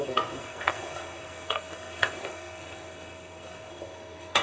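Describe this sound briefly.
A spoon stirring chicken and tomatoes in a sizzling aluminium pot, with light scrapes and clicks against the metal.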